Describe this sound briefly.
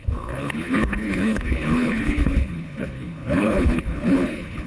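Motocross bike engine revving hard and dropping back over and over as it is ridden on a dirt track.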